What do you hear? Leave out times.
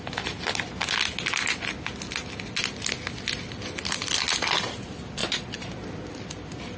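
Soft modelling clay crackling and crinkling as hands pull and peel it apart.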